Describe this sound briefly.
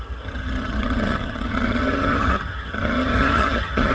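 A 150cc dirt bike engine being ridden hard, revving up and easing off again and again as the rider works the throttle over rough track, with scattered knocks and clatter from the bike over bumps.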